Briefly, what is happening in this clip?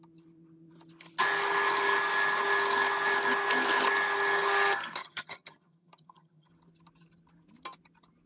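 Bench drill press running.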